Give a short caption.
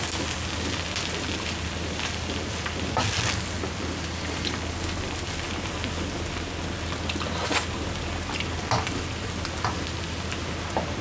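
Chicken rice sizzling gently in a stainless steel frying pan while a spatula stirs it, with irregular scrapes and knocks of the spatula against the pan.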